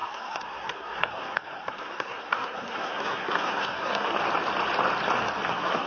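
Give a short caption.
A large audience applauding in an auditorium, dense clapping that swells steadily louder.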